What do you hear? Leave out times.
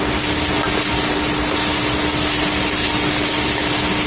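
Shredded cabbage and carrot frying in oil in a stainless steel pan: a steady sizzle over a constant low hum.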